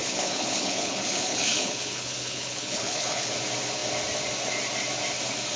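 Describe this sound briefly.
Belt grinder running steadily while a knife handle is held against its abrasive belt and sanded, the grinding rising and falling slightly with each pass. One sharp click comes late on.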